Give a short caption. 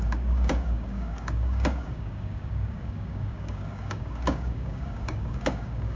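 Inkjet printer printing a photo.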